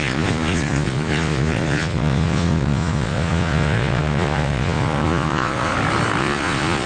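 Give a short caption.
Several 250–450 cc motocross bikes racing together, their engines revving up and down and overlapping, the pitch rising and falling continuously as they accelerate and back off.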